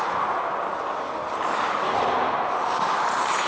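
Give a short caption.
Ice hockey play heard on the ice: skate blades scraping and carving on the ice, with several sharp clacks of sticks and puck.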